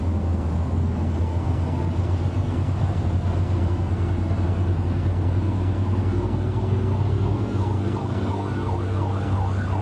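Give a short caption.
Mitsubishi Fuso 220 PS truck's diesel engine running hard under load on a steep climb.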